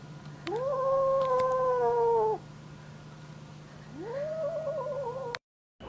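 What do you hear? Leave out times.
Domestic cat yowling.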